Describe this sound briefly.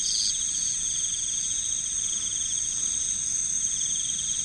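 Night insects calling steadily: a continuous high shrill.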